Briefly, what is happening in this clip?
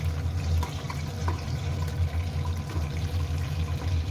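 Pointed gourd pieces frying in hot oil in a non-stick pan, a steady sizzle, with a few light clicks of a metal spatula as the pieces are lifted out.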